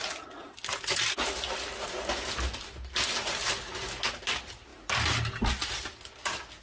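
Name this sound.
plastic bag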